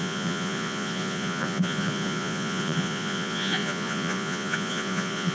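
Steady mechanical hum carrying one steady tone, with scattered faint clicks and a single short knock about one and a half seconds in.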